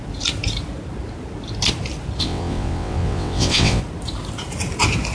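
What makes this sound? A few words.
snips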